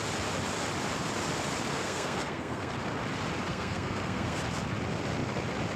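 Steady rushing wind and road noise of a vehicle driving at highway speed, with wind buffeting the microphone.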